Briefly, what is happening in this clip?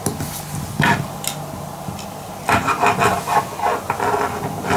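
K'nex plastic pieces clicking and rubbing as they are handled and fitted together. The clicks are faint and scattered.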